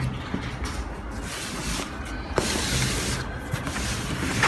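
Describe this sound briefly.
Handling noise from a cardboard shoebox and sneakers.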